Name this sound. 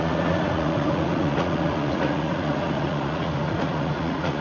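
diesel locomotive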